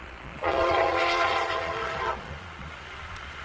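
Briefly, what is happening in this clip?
Train horn sounding a short blast.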